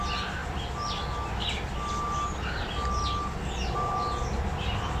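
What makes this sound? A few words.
birds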